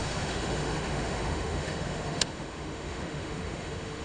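Steady rush of water churning through a concrete spillway, with one sharp click about two and a half seconds in.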